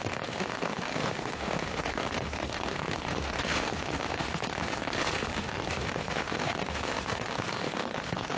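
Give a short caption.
Steady rain falling on wet ground, a dense, even hiss of drops.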